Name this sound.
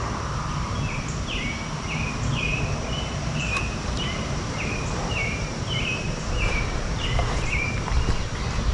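bird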